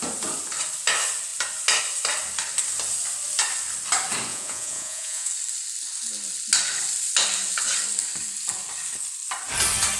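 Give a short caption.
Chopped onion and tomato sizzling in hot oil in a pan, stirred with a utensil that clicks and scrapes against the pan again and again, as the sauté base for mung bean stew.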